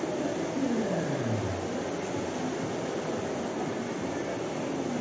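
Whitewater rushing steadily down an artificial canoe slalom channel.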